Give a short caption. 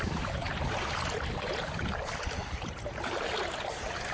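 River water sloshing around hip waders as an angler wades through the current.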